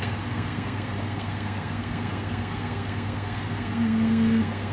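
A steady low hum, like a fan or appliance running, with a brief hummed note about four seconds in.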